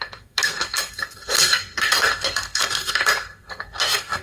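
An AR-15 bolt carrier group and charging handle clicking, rattling and scraping metal on metal as they are slid into the upper receiver. The clicks come in quick runs with short pauses between them.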